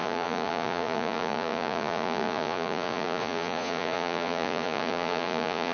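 Steady, unchanging rushing noise of moving air or gas, with no distinct knocks or tones.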